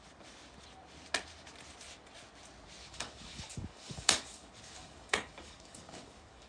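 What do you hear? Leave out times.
Sharp snaps and slaps from a martial artist's strikes and footwork during a solo form, about seven at uneven intervals.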